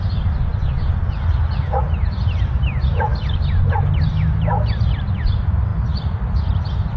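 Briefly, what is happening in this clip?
Ambient outdoor sound: many birds chirping in quick falling notes, a dog barking now and then in short groups, over a low steady rumble.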